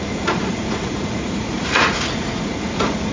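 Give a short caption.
A few sharp knocks of a kitchen knife striking a cutting board as onion and garlic are cut, irregularly spaced.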